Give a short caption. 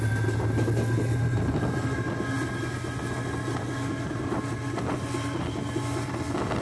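EMD GT22 diesel locomotive running along the line, heard from its own cab.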